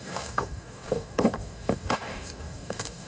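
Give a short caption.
Knife chopping on a cutting board.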